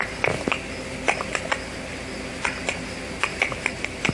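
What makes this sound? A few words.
clicks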